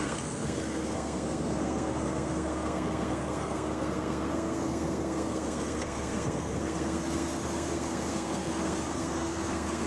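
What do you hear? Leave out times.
Rice combine harvester running steadily: engine and threshing machinery giving a constant mechanical drone with a steady hum.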